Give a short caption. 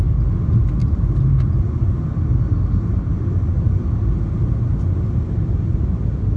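Steady low road and tyre rumble inside the cabin of a Fiat 500e electric car driving along at speed, picked up by a phone mounted on the dashboard.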